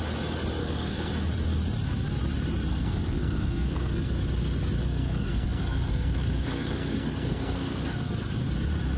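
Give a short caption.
Small motorcycle-type engine running while the vehicle is under way, its pitch and level shifting with the throttle, with wind and road noise rushing past the open side.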